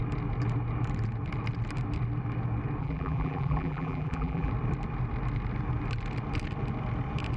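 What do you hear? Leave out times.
Steady loud rush of wind and road noise on a bicycle-mounted action camera moving fast on asphalt, with frequent sharp rattling clicks.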